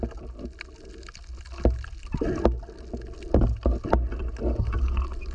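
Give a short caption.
Seawater sloshing and gurgling, with frequent small clicks and knocks over a steady low rumble.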